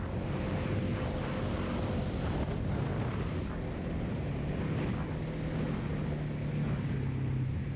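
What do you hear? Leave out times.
Polaris Sportsman 570 ATV's single-cylinder engine running as the quad drives over a rough dirt track, its note rising and falling with the throttle. Wind buffets the helmet-mounted microphone throughout.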